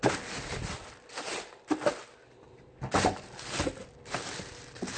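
Clear plastic wrapping crinkling and a cardboard box rustling in irregular bursts as a packaged jump starter is handled and pulled free.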